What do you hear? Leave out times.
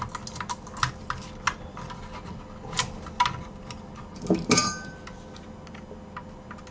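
Irregular small clicks and taps of hands and tweezers working on a computer circuit board and its metal shielding.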